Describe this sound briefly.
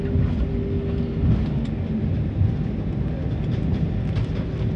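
Inside the cabin of an Airbus A320 on its landing rollout: a steady rumble of wheels and engines, with a hum that slowly falls in pitch and a level that eases as the jet slows.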